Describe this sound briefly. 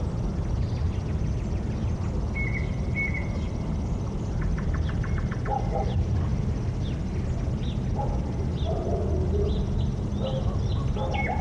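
Night-time outdoor ambience: a steady high insect trill, with several short runs of quick, evenly repeated chirps over a low, steady background hum.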